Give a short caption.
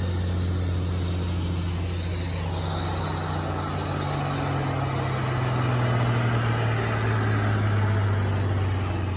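Diesel engines of loaded sugarcane trucks pulling hard past at close range under heavy load, their low note slowly rising and falling in pitch.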